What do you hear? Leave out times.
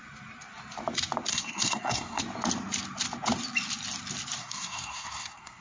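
Stone roller rocking and grinding over a granite grinding stone, crushing garlic.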